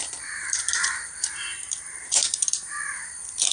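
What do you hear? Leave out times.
Utility-knife blade cutting through plastic mesh, a series of irregular sharp clicks and snaps as the strands give way.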